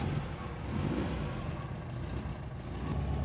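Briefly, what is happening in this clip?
The 1915cc flat-four engine of a Porsche 356 Speedster replica, breathing through dual Weber downdraft carburettors and a dual exhaust.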